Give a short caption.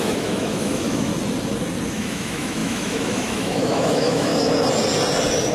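Helicopter turbine engine of a motorcycle running with a steady rushing roar and a high whine.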